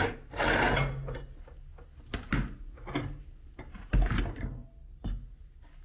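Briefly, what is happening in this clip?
Motorised meat grinder running steadily, grinding colourful cookies and forcing the crumbs out through its perforated plate: a dense, even mechanical whir with crunching.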